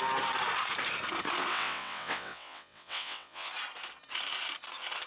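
Bicycle chain being fed through a PVC conduit pipe: faint metallic rattling and scraping with scattered light clicks.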